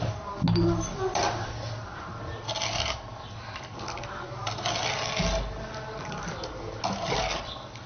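Two sharp clinks about half a second in, from a small ceramic saffron jug and wooden spoon being handled. After that, soft scraping and swishing from a wooden spoon stirring liquid in an aluminium pot.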